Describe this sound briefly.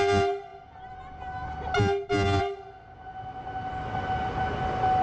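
Diesel locomotive sounding its horn in short toots, some in quick pairs, over a steady tone.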